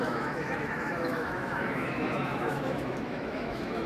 Soundscapes > Urban
Salamanca Plaza Mayor EXT ambience 26 May 2024
Plaza Mayor, Salamanca, Spain. Diners in outdoor cafes talking. Steady din of voices, plates and utensils clinking. Recorded with Samsung Galaxy smartphone.